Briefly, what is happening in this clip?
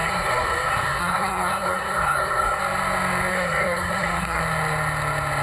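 Onboard sound of a BMW S1000RR's inline-four sport-bike engine running on track, with wind noise.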